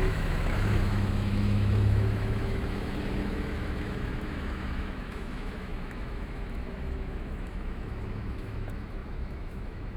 Walking across the different streets, From the pedestrian street with tourists, Traffic Sound, Motorcycle sound
Binaural recordings, ( Proposal to turn up the volume )
Zoom H4n+ Soundman OKM II